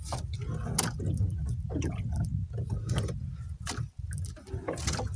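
Irregular clicks and knocks of a longline being hauled in by hand over the side of a small boat, over a steady low rumble.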